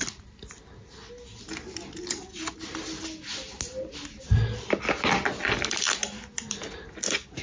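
A metal mesh watch band and watch case being handled over a cardboard box: scattered clicks, scrapes and rustles, busier in the second half, with one sharp click about three and a half seconds in.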